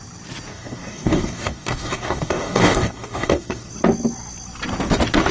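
Soft footsteps on a floor: a string of irregular light steps and knocks, the loudest about three, four and five and a half seconds in.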